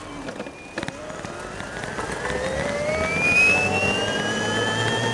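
Electric golf cart's D&D 12 HP separately excited DC motor, run by an Alltrax DCX500 controller, whining and rising steadily in pitch as the cart accelerates. A short click comes about a second in, and road and wind noise grow with the speed.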